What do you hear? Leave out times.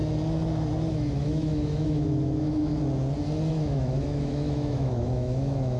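A low steady rumble.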